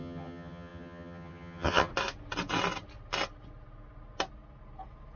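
Sharp electrical clicks and clacks in a quick run about two seconds in, over a steady low hum, then two faint clicks. This is the starter circuit of a Cummins bus engine being tried while the starter motor fails to turn, a fault put down to the starter motor's brushes.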